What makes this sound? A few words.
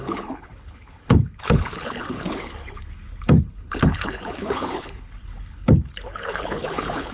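canoe paddle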